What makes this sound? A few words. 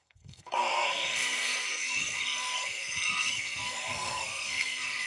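miter saw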